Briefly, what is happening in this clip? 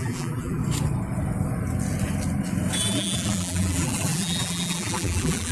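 A steady low rumble, with a faint high whine that comes and goes from a toy remote-control rock crawler's small electric motors and gears as it drives over dirt.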